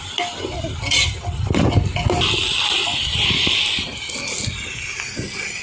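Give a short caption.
Metal spoon stirring chopped onions in a metal cooking pot over a wood fire.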